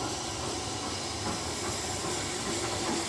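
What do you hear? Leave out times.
BR Standard 5 class 4-6-0 steam locomotive No.73082 approaching with its train, steam hissing over a quick regular beat, growing steadily louder as it draws near and passes close by.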